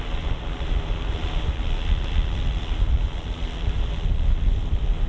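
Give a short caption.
Wind buffeting the microphone of a Callisto 50 drone in flight: a loud, steady low rumble with a hiss above it.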